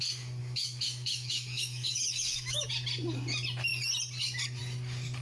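Rainbow lorikeets squawking: a rapid, continuous run of short, shrill screeches, several a second.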